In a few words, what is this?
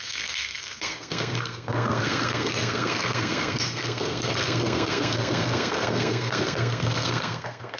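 wrapper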